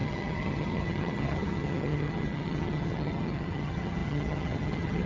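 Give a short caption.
SNCB class AM08 Desiro electric multiple unit moving off along the platform, a continuous rumble of wheels and running gear that slowly grows louder as it picks up speed, with a faint steady whine.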